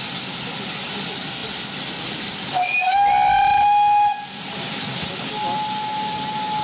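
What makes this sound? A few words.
steam locomotive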